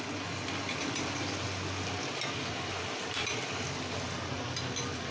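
Vegetables sizzling in a wok of hot stock while a sauce is poured in, with a metal spoon clinking against a glass bowl about five times as the sauce is scraped out.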